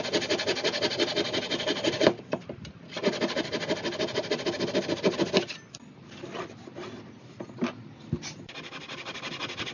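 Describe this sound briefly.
Thin-bladed hand saw cutting slots into the edge of a round wooden tabletop.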